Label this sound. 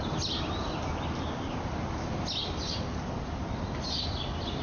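bird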